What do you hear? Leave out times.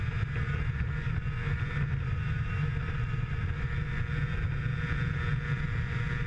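Arctic Cat snowmobile engine running steadily while the sled travels across snow.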